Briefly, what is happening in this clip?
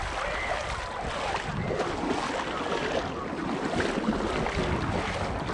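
Beach ambience: wind buffeting the microphone over the steady wash of gentle surf.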